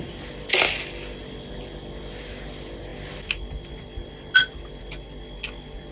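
A metal spoon works crushed biscuit crumbs in a glass cup, with quiet scraping and light ticks. There is a soft knock about half a second in, and one sharp clink of spoon on glass with a brief ring near the middle.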